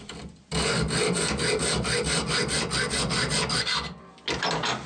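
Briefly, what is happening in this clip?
Angle grinder with a flap disc grinding a steel bar held in a vise.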